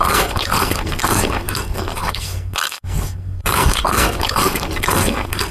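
Close-up ASMR eating sounds: crunchy biting and chewing of crisp food. They come in two bouts, split by a brief pause about two and a half seconds in.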